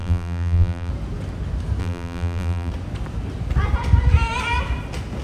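Footsteps of someone walking on pavement while filming on a handheld phone, over a steady low rumble on the microphone. A brief high-pitched call sounds about three and a half seconds in.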